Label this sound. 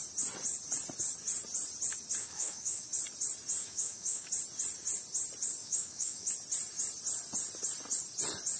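insect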